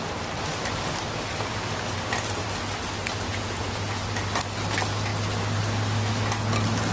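Steady rain falling: an even hiss with scattered drop ticks. A low steady hum sits beneath it from about half a second in until near the end.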